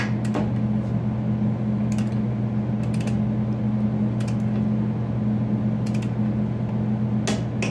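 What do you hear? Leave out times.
Socket ratchet and torque wrench tightening bolts with nylock nuts.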